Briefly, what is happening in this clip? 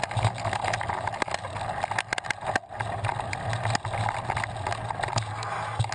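Mountain bike ridden over rough dirt singletrack, heard through the mounted action camera: a steady rushing of wind and tyre noise, with small rattles and knocks from the trail running through it the whole time.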